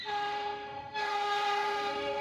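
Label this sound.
train horn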